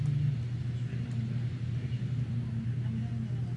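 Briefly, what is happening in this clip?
A steady low hum throughout.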